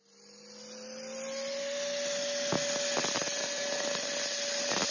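Dry-ice blasting gun hissing steadily as it blasts old, peeling anti-graffiti coating off a clinker brick wall, fading in over the first two seconds. A steady whine runs underneath, and there are a few sharp ticks.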